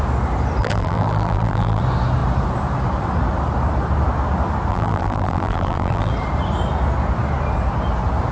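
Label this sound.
outdoor ambience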